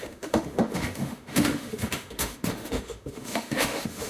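Cardboard and plastic packaging being handled as a boxed item is unpacked: an irregular run of clicks, knocks and rustles, busiest in the middle.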